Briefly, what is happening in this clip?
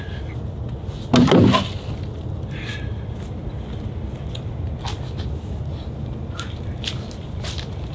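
A log of cordwood set down onto a woodpile.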